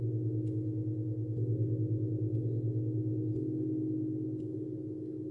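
Large metal gong played with a felt mallet, giving a deep, sustained, wavering hum that swells and then slowly eases off in the second half.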